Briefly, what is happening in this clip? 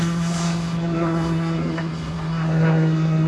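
A motor running with a steady low hum.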